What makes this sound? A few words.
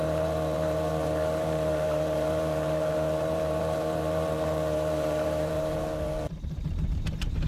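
outboard motor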